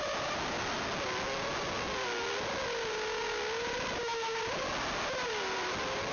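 FPV quadcopter's brushless motors and propellers whining, the pitch wavering up and down with the throttle, over a steady rushing noise.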